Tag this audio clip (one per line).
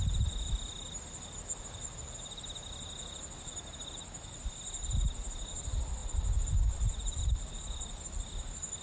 ambiance
ambience
ambient
atmosphere
background
birds
crickets
farm
field
field-recording
hilltop
nature
NewZealand
soundscape
Waitomo